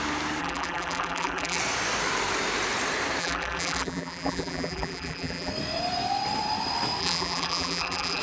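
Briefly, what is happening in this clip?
Articulated low-floor electric tram running on street rails, with a steady rumble of wheels and body.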